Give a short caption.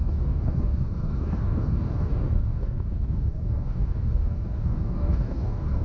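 Bass boat underway at speed: a steady engine drone mixed with wind rushing over the microphone and water noise from the hull.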